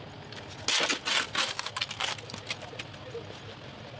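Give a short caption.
Shovel crunching and scraping into dirt.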